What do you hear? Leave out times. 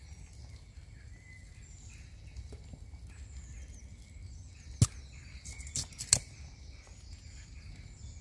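Sharp snaps of dry twigs being broken to feed a small twig-burning camp stove.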